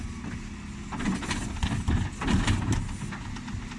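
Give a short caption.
Dennis Elite 6 refuse lorry's diesel engine running with a steady hum while the Terberg bin lift works.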